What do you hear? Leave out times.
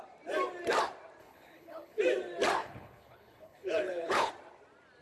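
A crowd of mourners performing matam.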